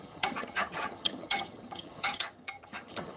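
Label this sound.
spoon and bowl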